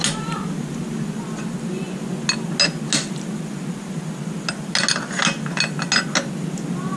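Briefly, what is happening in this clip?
Light metallic clicks and clinks, scattered and irregular, as a thin metal tool and fingers work a new crankshaft oil seal into its seat in an aluminium Vespa crankcase, pressed in by hand rather than tapped. A steady low hum runs underneath.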